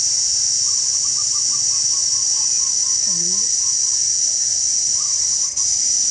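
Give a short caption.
Steady, high-pitched chorus of insects.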